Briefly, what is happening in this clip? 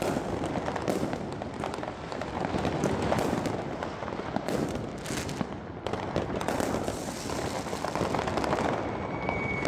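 Fireworks and firecrackers going off all around: irregular bangs and crackling throughout.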